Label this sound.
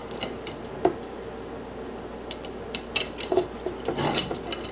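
bicycle spokes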